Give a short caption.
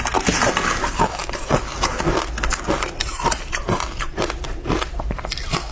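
Shaved ice being bitten and chewed close to the microphone: a dense run of crisp, crackling crunches, thickening into louder flurries as fresh mouthfuls are bitten.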